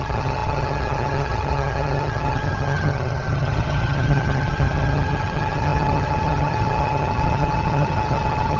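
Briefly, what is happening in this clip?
Honda CB400 Super Four's inline-four engine idling steadily, with a constant low rumble and a faint steady whine.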